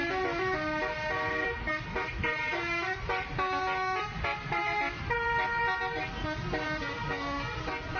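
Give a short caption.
Bus telolet horn: a set of air horns played as a tune of short and held notes that keep changing pitch, over low engine and traffic rumble.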